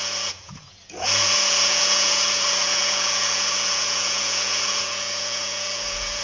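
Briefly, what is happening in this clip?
Electric garden pump (house water booster) running with a steady motor hum and hiss, pumping the system back up to pressure.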